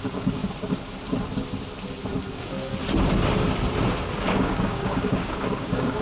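Heavy rain pouring down steadily, with a loud, sharp thunderclap about two and a half seconds in that rolls off over a second or so, followed by a smaller crack shortly after.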